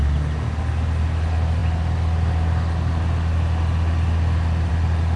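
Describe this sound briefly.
Cessna 150M's four-cylinder Continental O-200 engine running steadily at low power.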